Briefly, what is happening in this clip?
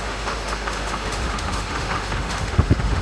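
Diesel engine of heavy earthmoving machinery running steadily.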